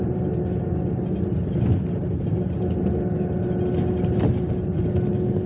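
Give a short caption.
Inside a MAZ 103.562 city bus on the move.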